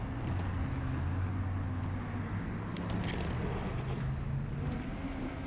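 Riding noise from an electric bicycle on pavement: wind rushing over the microphone mixed with tyre and road hum, steady throughout, with a few faint clicks.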